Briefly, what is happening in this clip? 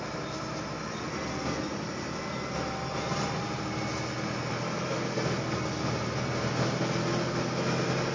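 Volvo B6BLE single-deck bus running along, heard from inside the passenger saloon.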